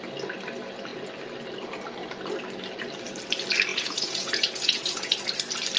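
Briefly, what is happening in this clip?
Waterfall-spout basin faucet running a steady stream into the sink.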